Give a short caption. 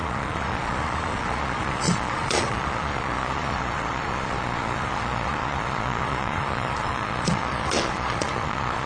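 Batting practice off a pitching machine.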